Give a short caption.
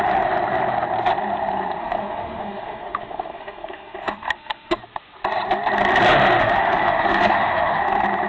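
Cagiva Elefant motorcycle engine running under way on a wet road.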